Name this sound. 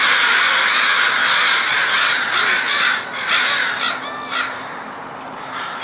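crow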